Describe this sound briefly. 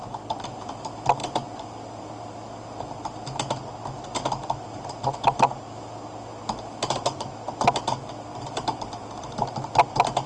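Computer keyboard typing: irregular runs of key clicks with short pauses between them, over a steady low hum.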